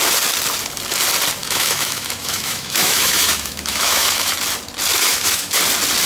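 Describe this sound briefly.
Clear plastic garment bags crinkling and rustling as packaged clothes are handled and opened.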